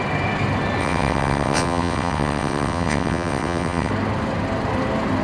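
Steady rumble of road traffic, with two sharp clicks a little over a second apart.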